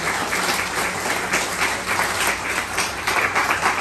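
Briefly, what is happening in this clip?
Audience applauding.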